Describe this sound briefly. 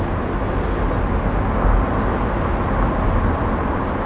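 A car driving along a road: steady low rumble of engine and tyres on the road surface.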